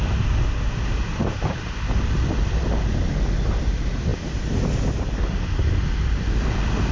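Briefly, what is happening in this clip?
Strong wind buffeting the microphone, a dense low rumble, over the wash of breaking surf.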